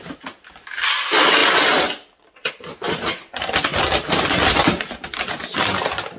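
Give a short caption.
Mylar bag crinkling and rustling as it is gathered and pushed down inside a plastic bucket.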